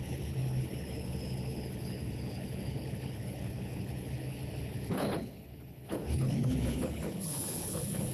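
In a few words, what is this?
truck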